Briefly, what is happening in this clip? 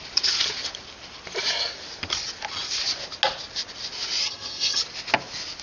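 Plastic air intake duct being handled and worked onto the throttle body by hand.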